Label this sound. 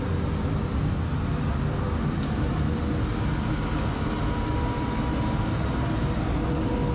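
spindle motor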